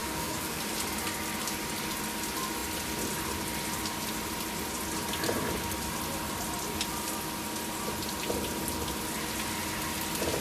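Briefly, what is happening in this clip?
5-axis CNC milling machine cutting under flood coolant: a steady hiss of coolant spraying and splashing over the workpiece and rotary table, with a steady high whine from the machine and a few faint ticks.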